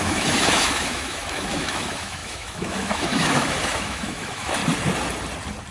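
Shallow stream water splashing and sloshing around a bathing elephant's legs as it stands and shifts in the water, coming in uneven swells.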